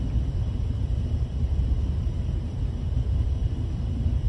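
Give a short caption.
Steady low rumble of a ship's machinery heard inside a cabin, with a faint steady high hiss over it.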